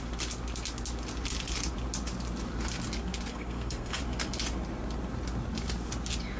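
Packaging being handled and opened: a run of irregular crinkling crackles and small clicks as an angled eyeliner brush is taken out of its wrapping.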